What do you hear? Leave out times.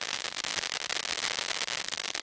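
Red Wire 'Cone of Crackling' firework fountain burning: a dense, continuous crackle of many tiny pops.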